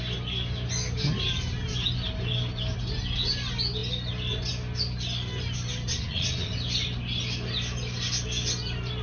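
Many small cage birds chirping and twittering at once, a dense, continuous chatter, over a steady low hum.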